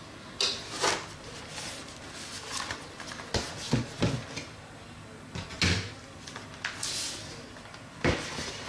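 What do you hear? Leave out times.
Plastic snap-fit clips of a Dell Inspiron 5000-series laptop's case popping loose one after another as a guitar pick is worked along the seam, making sharp clicks at irregular intervals as the casing comes apart.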